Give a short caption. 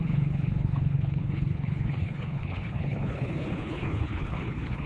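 A vehicle travels through shallow floodwater on a paved road. Its tyres swish and splash through the water over a steady low engine hum, with wind rushing on the microphone.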